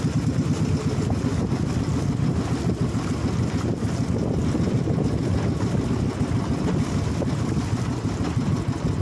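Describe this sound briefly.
Small outrigger fishing boat's engine running steadily with a fast, even beat.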